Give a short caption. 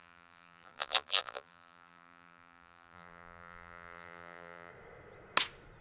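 .22 LR rifle firing.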